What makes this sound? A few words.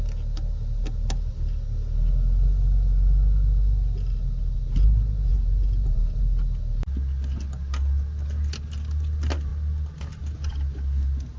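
rumble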